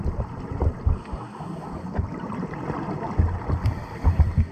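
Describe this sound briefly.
Scuba diver breathing through a regulator underwater, heard through a camera housing.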